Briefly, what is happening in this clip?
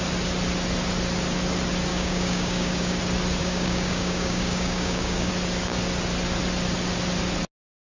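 Steady hiss with a low electrical hum underneath, the noise of the recording itself.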